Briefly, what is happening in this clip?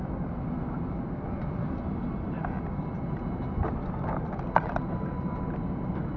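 Steady low cabin hum inside a Boeing 747-400 airliner, with scattered clicks and knocks as passengers move about the aisle and handle seats and overhead bins.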